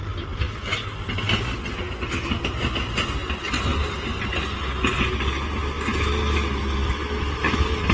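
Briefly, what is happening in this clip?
Kubota M6040 tractor's four-cylinder diesel engine running under load while it pulls a disc plough through the soil, growing steadily louder as the tractor comes closer.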